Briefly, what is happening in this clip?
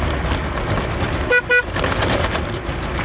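Unpowered soapbox cart rolling fast down a lane: a steady loud rumble of its wheels on the road surface and wind buffeting the onboard camera.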